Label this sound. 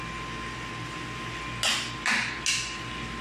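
spoon and pan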